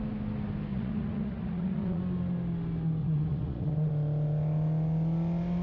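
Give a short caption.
Racing sidecar outfit's engine heard on board at speed. Its pitch rises and falls in long swells as it accelerates and eases off through the corners.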